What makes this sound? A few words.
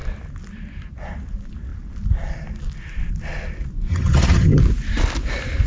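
footsteps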